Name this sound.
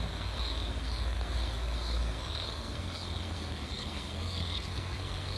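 animal call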